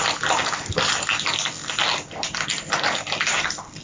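Foil wrapper crinkling and rustling in irregular crackles as fingers work at a small foil packet that is hard to tear open.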